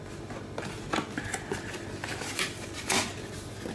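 Cards and paper being handled: a few short, crisp rustles and taps, the loudest about three seconds in.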